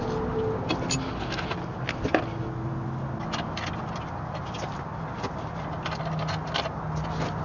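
Scattered metallic clinks and rattles of hand tools working on a motorcycle's rear axle and chain adjuster.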